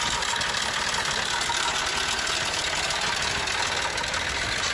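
Nissan UD truck's V8 diesel engine idling steadily, heard close up.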